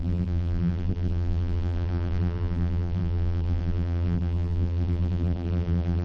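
Wind buffeting the microphone of a camera on a vehicle driving a dirt track: a steady low rumble, with a few light knocks.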